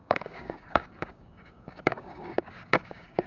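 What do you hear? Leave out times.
Bicycle rattling over a rough path, with irregular sharp knocks and clicks from the frame and the camera mount.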